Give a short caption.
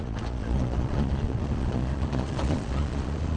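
Old Soviet ZIL truck's engine running under way.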